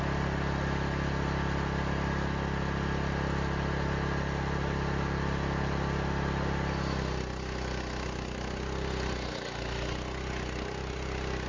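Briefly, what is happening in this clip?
A large circular-blade table saw ripping santol wood, its engine drone running steadily while the blade cuts along the plank.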